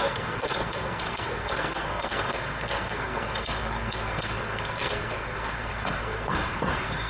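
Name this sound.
hand tools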